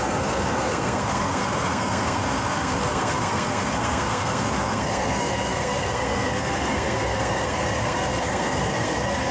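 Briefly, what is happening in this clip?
Steady jet aircraft noise in flight: a constant rush of engines and air with no breaks.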